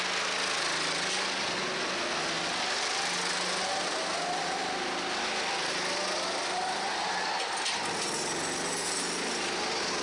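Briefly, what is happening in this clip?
Go-kart engine heard from on board the kart, running hard, its revs rising and falling again and again through the laps.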